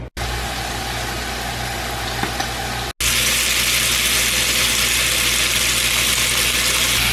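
Chicken drumsticks and hot dogs sizzling on a George Foreman electric contact grill, as a steady hiss. It is fainter at first and louder after a cut about three seconds in.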